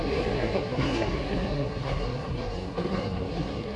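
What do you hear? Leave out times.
Nose Electric Railway 7200-series electric train running along the line, heard from on board.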